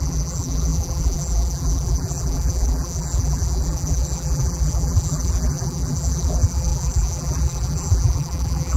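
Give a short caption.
A steady high-pitched insect chorus with an even pulsing texture, over a low steady rumble.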